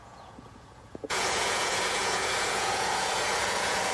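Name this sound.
hair dryer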